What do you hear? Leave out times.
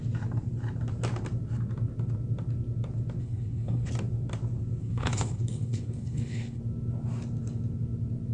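Scattered small clicks and taps of a screwdriver driving small plastic screws into the plastic under tray of a Honda CBR1000RR, a few sharper clicks standing out, over a steady low hum.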